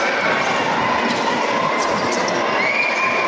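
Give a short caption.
Basketball game play: a ball bouncing on the court over a steady, loud background din.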